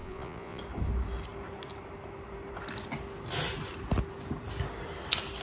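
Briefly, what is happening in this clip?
About half a dozen faint, sharp clicks at irregular intervals over a faint steady hum.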